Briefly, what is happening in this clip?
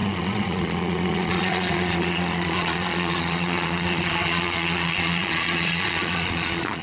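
Engine driving an old circular sawmill, running steadily under the whir of the saw.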